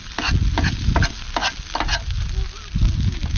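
Metal spatula scraping and clacking across a flat-top griddle as a hash of potatoes and eggs is stirred, with a quick series of scrapes over a steady sizzle of frying food.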